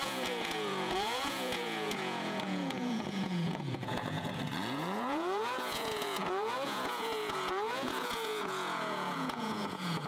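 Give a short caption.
Ferrari F40's twin-turbo V8 free-revving through a custom titanium exhaust: repeated throttle blips, each a quick rise in pitch that falls back.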